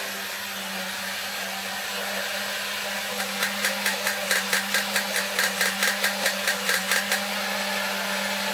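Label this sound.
toy robot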